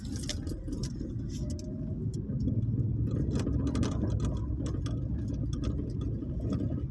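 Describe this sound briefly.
Car running along a street, heard from inside the cabin: a steady low rumble of engine and road noise.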